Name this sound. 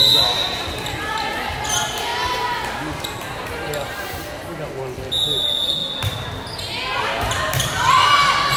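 referee whistle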